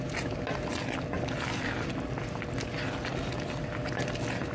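Wooden spoon stirring thick okra soup in an enamelled pot, with irregular light knocks and clicks as the spoon hits the pot's sides.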